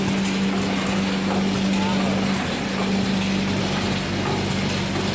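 Screw-feeder weighing and vertical form-fill-seal packing machine running: a steady hum with light mechanical clatter from its moving parts.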